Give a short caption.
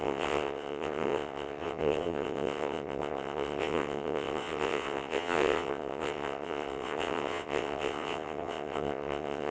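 Bicycle being ridden on a paved street: steady road and wind noise with many small rattles and clicks from the bike.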